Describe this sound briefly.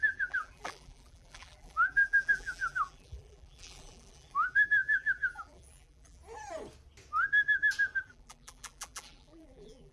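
German Shorthaired Pointer puppies whining.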